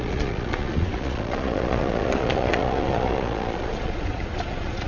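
Roadside traffic noise: a steady hiss that swells in the middle, with a few faint clicks.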